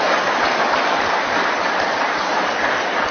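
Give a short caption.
Audience applauding.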